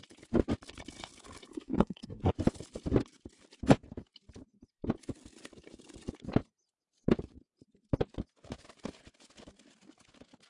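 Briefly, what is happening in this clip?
Small nylon brush scrubbing glass-cleaner foam off a drill press head casting: quick, irregular scrubbing strokes broken by short pauses.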